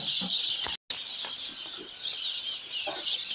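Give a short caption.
Dense, continuous chirping of many small birds, with scattered chicken clucks.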